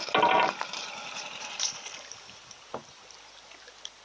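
A wooden pole knocking against the hull of a canoe: a short wooden clatter about half a second in, then a single faint click near three seconds.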